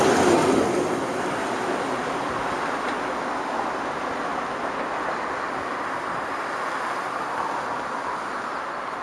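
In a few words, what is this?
street traffic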